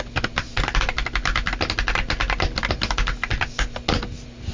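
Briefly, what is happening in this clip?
Modded Feker IK65 mechanical keyboard with Akko POM Brown tactile switches and GMYK SA-profile ABS keycaps being typed on, a fast run of keystrokes broken by a few short pauses.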